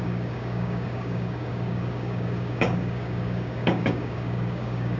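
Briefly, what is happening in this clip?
A rolled-ice-cream cold plate's refrigeration unit hums steadily, with scattered clicks and taps of an aluminium soda can on the steel plate.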